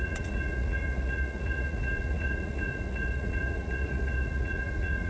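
Railway crossing warning bell ringing steadily, about three strikes a second, over a low rumble.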